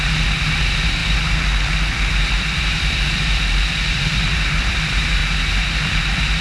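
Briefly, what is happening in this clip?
Triton bass boat's outboard motor running at wide-open throttle at about 90 to 100 mph: a steady, unbroken drone with a high whine over it, mixed with heavy wind rush on the microphone.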